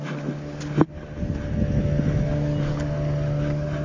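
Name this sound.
boat engine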